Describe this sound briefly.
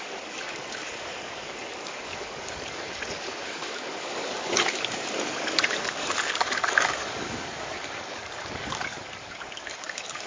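Shallow sea water washing and sloshing through a rocky gully, a steady rushing wash.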